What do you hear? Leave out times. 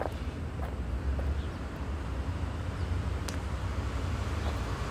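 Steady low outdoor rumble of wind and distant traffic.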